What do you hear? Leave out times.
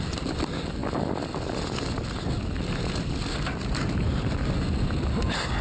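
Mountain bike riding fast over a rough, rocky forest trail: tyres rumbling and the bike rattling, with sharp clicks and knocks from the bumps.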